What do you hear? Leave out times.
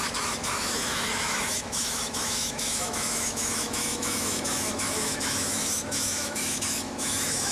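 Air-fed underbody coating gun spraying underseal into a car's wheel arch: a loud, steady hiss of compressed air and coating, broken by many very short pauses.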